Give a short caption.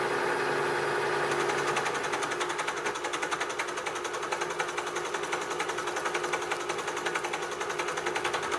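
Bridgeport vertical milling machine running, its cutter milling the base of a feed nut held in a machine vise.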